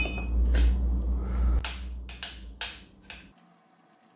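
A few sharp, irregular metallic clicks and clinks of tools and fork parts being handled, the first ringing briefly, over a low rumble that fades out after about two seconds.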